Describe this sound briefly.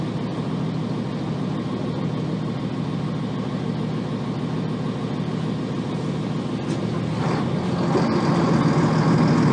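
Nissan Diesel P-RM81G bus's FE6 six-cylinder diesel engine, heard from inside the cabin.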